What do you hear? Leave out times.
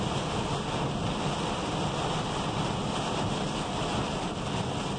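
Heavy rain pelting the windshield and cab of a moving truck, heard from inside the cab as a steady, dense rush.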